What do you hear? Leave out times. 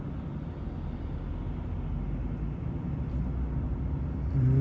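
Steady low engine and road rumble inside the cabin of a Lexus LC500 rolling slowly in traffic, with no brake squeal audible.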